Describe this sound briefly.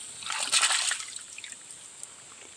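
Hands groping in shallow muddy stream water, sloshing and splashing in short irregular bursts while feeling under stones for crabs.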